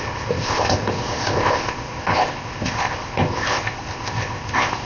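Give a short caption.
A wooden spatula stirring thick coconut milk and sugar syrup in a pan, with about five brief, irregular scrapes against the pan. The mixture has cooked down to a sticky, glue-thick consistency.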